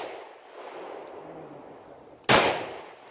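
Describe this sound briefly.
Three 9mm pistol shots.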